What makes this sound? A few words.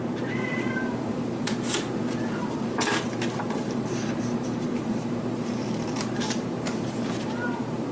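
cat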